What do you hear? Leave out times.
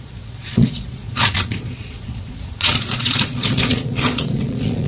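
Unboxed drill parts handled on a table: a few light plastic clicks and knocks.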